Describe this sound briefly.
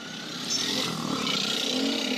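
A motor vehicle engine running, like a motorcycle.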